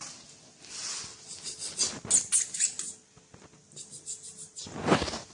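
Kittens scrabbling and rustling about, an irregular patter of scratchy rustles and scrapes, with a louder scrape about five seconds in.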